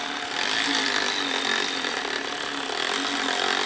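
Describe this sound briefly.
Cordless electric ratchet running steadily on a rocker cover nut, its motor whining without a break; the nut is not coming free, as the cover stud spins with it.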